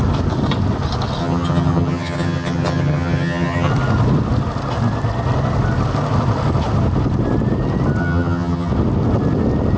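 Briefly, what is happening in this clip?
Boat engine running steadily at low speed, a constant low hum.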